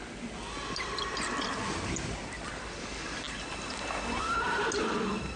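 A horse whinnying: a faint call about half a second in and a longer, louder one about three and a half to four and a half seconds in, with a few light knocks.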